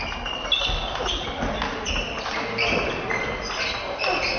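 Table tennis rally: the celluloid-type plastic ball clicking sharply off rackets and the table, several hits a second, with more ball clicks from rallies at neighbouring tables mixed in.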